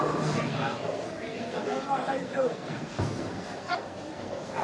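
Indistinct voices talking in a bowling alley, with a single knock about three seconds in.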